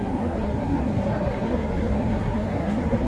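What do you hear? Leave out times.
Electric blower fan of a giant inflatable Minion figure running, a steady loud drone with no change in pitch.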